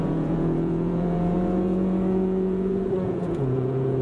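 1997 Honda Civic's four-cylinder engine pulling under acceleration, heard from inside the cabin. Its pitch climbs steadily, then drops sharply about three seconds in as the manual gearbox is shifted up a gear.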